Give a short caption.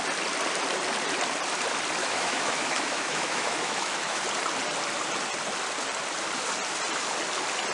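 River water flowing steadily, an even, unbroken rush with no splashes or other events standing out.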